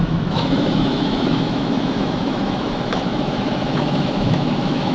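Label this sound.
pressure washer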